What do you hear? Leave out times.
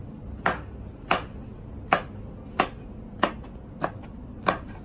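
A chef's knife slicing red chillies on a wooden cutting board.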